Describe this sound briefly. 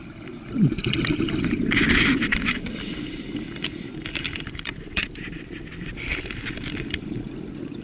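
Scuba diver breathing through a regulator, heard underwater through a GoPro housing.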